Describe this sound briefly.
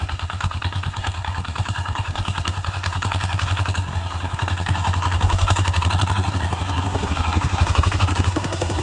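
Kubota two-wheel hand tractor's single-cylinder diesel engine running steadily under load, chugging with an even low pulse as it pulls a heavily loaded trailer over rough ground.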